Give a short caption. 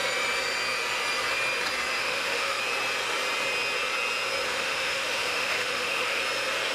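Electric hand mixer with a whisk attachment running at steady speed, beating raw eggs in a plastic bowl.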